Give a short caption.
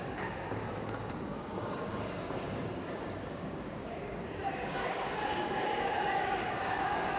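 Voices of spectators in a large echoing sports hall.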